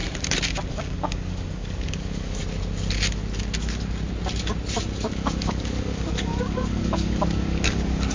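Brahma chickens clucking softly, short quiet calls that come more often in the second half, over a faint steady low hum.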